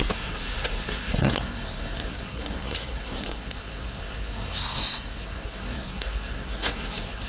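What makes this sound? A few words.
kitten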